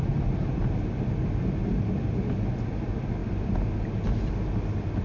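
Low, steady rumble of a car's engine and road noise heard from inside the cabin, with a few faint clicks.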